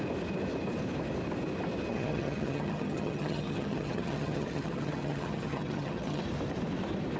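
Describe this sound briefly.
Freight cars of a passing train, covered hoppers, tank cars and flatcars, rolling by with a steady rumble and clickety-clack of wheels over rail joints.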